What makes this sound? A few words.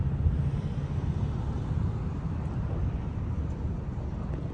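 traffic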